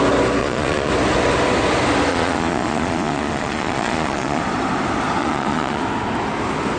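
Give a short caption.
Loaded heavy diesel trucks passing on a highway: engines running under a steady wash of tyre and road noise.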